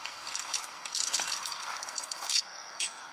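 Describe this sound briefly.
A hammer driving a metal tent peg into gravel.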